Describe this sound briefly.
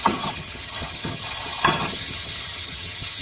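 Cheese sizzling as it melts in a hot frying pan, stirred and scraped with a metal spoon, with a few sharp taps of the spoon against the pan.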